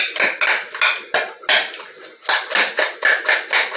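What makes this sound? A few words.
utensil on bowl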